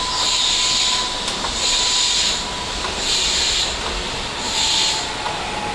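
Keihan 3000-series electric train pulling slowly around a curve into a station beside a standing train: a rail rumble with a steady whine, and a high sound that pulses about every second and a quarter.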